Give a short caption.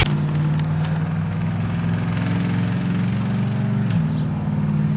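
A string trimmer's small two-stroke engine idling steadily.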